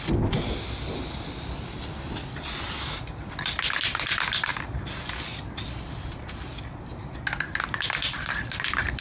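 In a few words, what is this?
spray can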